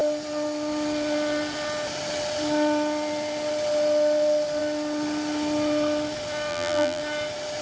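CNC wood-carving router running: a steady high whine from the spindle, with a lower hum that drops out and returns several times, over a hiss of cutting.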